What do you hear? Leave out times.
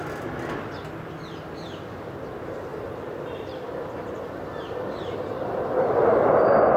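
F-16 fighter jet's engine roaring overhead as it climbs.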